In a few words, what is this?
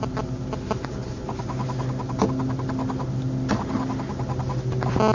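handling noise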